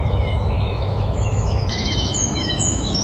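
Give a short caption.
Many small birds chirping and singing in quick, overlapping short calls and trills, over a steady low rumble.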